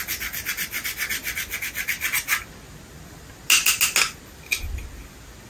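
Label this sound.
scraping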